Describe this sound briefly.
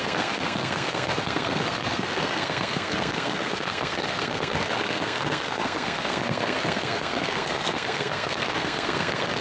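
Steady rain falling, many individual drops striking a surface in a dense, even wash of sound.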